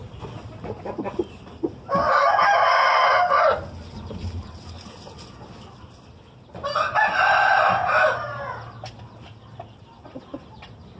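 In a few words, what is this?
rooster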